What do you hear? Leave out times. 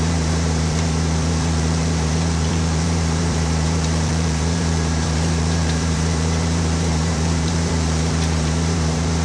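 Fendt 820 Vario tractor's Deutz six-cylinder diesel running at a steady, unchanging speed, with a constant low drone.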